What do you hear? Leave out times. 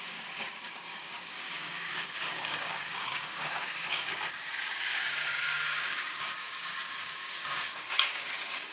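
Small motorized toy train running along plastic track: a steady whirring rattle.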